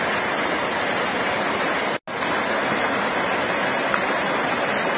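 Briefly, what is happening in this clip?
Flowing water, a steady, even rush.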